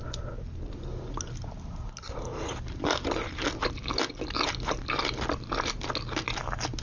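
Close-miked mukbang eating sounds: wet, crunchy chewing of a mouthful of spicy seafood, with rapid smacking clicks that thicken from about two and a half seconds in. A steady low hum runs underneath.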